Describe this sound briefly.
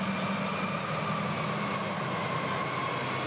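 Heavy mining machinery running with a steady drone and a whine that slowly rises and falls.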